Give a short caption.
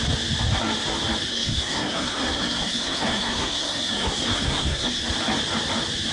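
A steady high-pitched hiss throughout, with faint irregular clicks and taps of clay roof tiles being handled.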